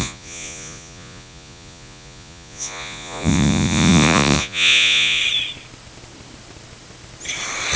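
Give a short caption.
A man snoring in his sleep with his mouth open.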